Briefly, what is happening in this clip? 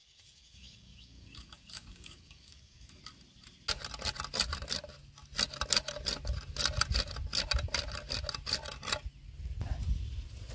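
Dry vines, leaves and twigs rustling, crackling and snapping as they are handled and pulled by hand along a bamboo-stake and wire-mesh fence.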